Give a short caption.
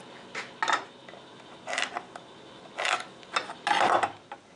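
Scattered knocks and clacks of tools and a sheet of plywood being handled on a table saw's top, with quiet gaps between them.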